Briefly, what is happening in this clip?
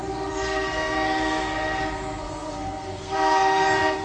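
Multi-note air horn of an approaching train, sounding two long blasts, a short one and a final long one, the standard grade-crossing signal, over a steady low rumble. The last blast is the loudest.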